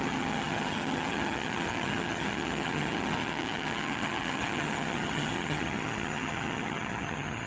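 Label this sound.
passenger train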